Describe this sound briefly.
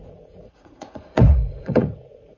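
Hard plastic watch case being handled.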